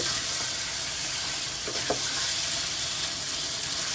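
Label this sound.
frying pan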